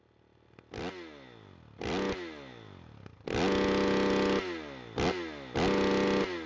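Motocross dirt bike engine revved hard in short throttle blips and two held revs of about a second, the engine note falling away after each rev.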